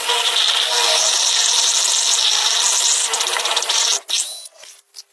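Cordless drill with a paddle mixer whirring steadily as it stirs tile adhesive powder into water in a plastic bucket. The drill stops suddenly about four seconds in, followed by a few light clicks.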